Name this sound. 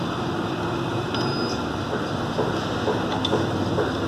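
multimeter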